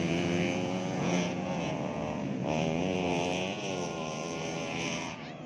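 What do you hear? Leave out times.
Several motocross bikes racing on a grass track, their engines revving up and down with overlapping pitches that rise and fall as they accelerate and shift.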